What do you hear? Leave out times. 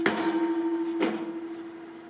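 Piling rig's hammer driving a steel I-beam into the ground, over the steady hum of the rig's engine.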